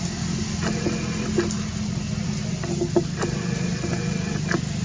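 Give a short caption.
Steady low engine drone, with a thin steady high whine over it, and several short squeaks from young macaques wrestling in the grass.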